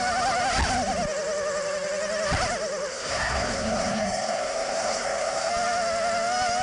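FPV racing mini quad's motors and propellers whining steadily, the pitch wobbling rapidly, with brief surges about half a second in and around two and a half seconds in. The wobble is the oscillation of roll and pitch P gain set too high.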